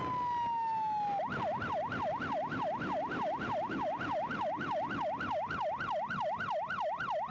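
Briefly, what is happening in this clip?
Fire engine siren on a MAN GBA water tender running on an emergency call, switching modes. It opens with a two-tone hi-lo, changes to a fast warble.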